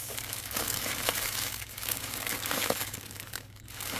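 Clear plastic packaging on children's costume butterfly wings crinkling irregularly as a hand sorts through the bagged wings on a shelf.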